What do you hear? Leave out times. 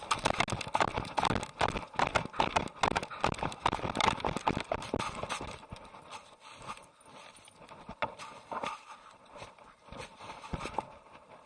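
Dog-mounted camera rubbing and scraping against brush and the dog's fur as the dog pushes through undergrowth.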